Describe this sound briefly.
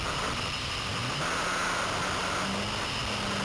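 Six-cylinder dirt-track race car's engine heard from inside the car, running hard: its pitch climbs steadily down each straight.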